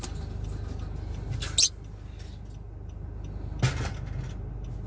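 Steady low rumble of a car's cabin with the engine and air conditioning running, broken by a few short, sharp sounds, loudest about one and a half and three and a half seconds in.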